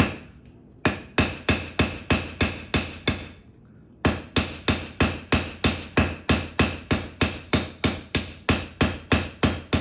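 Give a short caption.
Ball peen hammer peening over a 1/4-inch rivet joining the halves of a pair of tongs on the anvil, mushrooming its head.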